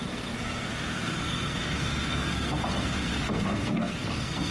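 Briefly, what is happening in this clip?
Toro Dingo TX 1000 mini skid steer running steadily while it is driven on its tracks and raises and lowers its loader bucket, with a faint steady high whine over the engine.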